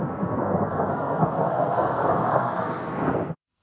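A loud, dense, even noise, heaviest in the low and middle range, that starts suddenly and cuts off abruptly after about three and a half seconds.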